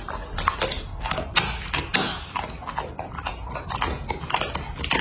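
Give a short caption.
Husky-type dog chewing and crunching raw duck collarbones, close to a microphone: a steady run of wet bites and sharp irregular cracks.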